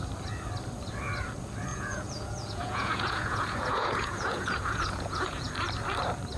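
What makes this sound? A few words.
duck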